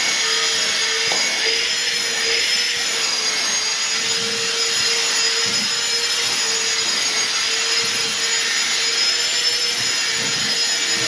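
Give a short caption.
Vacuum cleaner running steadily with a constant high whine as its hose nozzle is worked through a dog's fur.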